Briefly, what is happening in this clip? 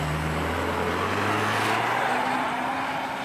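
Land Rover Discovery's 300Tdi turbo-diesel engine revving as it drives through deep snow.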